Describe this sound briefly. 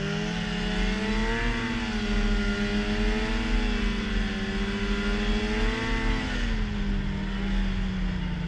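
Arctic Cat snowmobile engine running under way, its pitch rising and falling several times as the throttle is worked, over a steady hiss.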